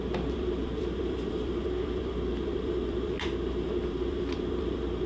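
Small cutters snipping and prying at the plastic housing of a Penny and Giles fader: a few faint clicks and one sharp snap about three and a half seconds in, over a steady low hum.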